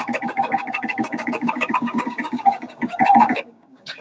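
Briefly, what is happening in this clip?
Electric home sewing machine stitching a straight seam along the open edge of a folded fabric strip.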